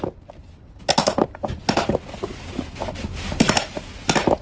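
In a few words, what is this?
chisel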